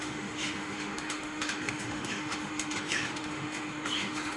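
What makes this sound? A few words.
budgerigar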